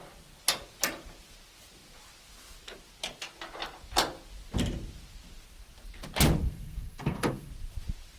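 Ford Super Duty pickup's steel tailgate being refitted and shut: sharp metal clicks and knocks as it is handled, then it swings up and latches with a heavy thump about six and a half seconds in, followed by a couple of lighter knocks.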